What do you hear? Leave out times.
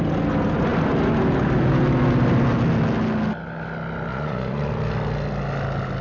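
Spitfire and Hurricane fighters flying past together overhead: the steady drone of their Rolls-Royce Merlin V12 engines, the pitch sliding slowly as they pass.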